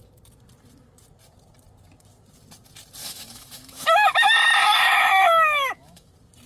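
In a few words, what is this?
rooster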